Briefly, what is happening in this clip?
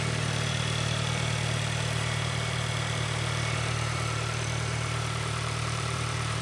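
Volkswagen Golf GTI Mk7.5's 2.0 TSI turbocharged four-cylinder idling steadily, breathing through an Integrated Engineering aftermarket intake and turbo inlet.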